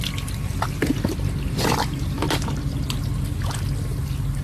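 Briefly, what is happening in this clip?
Hands squelching and sloshing through shallow, watery mud as a person gropes for fish by hand.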